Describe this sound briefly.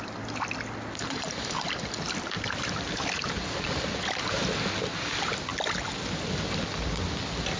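Wind buffeting the microphone and small waves lapping at the lake edge: a steady rushing noise with a low rumble, broken by many irregular sharp ticks and splashes.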